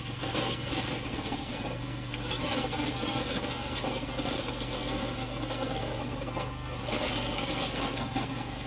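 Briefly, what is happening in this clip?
Scag Tiger Cat zero-turn mower's engine running steadily, with small swells in level, while it pushes dirt and gravel with a front-mounted blade.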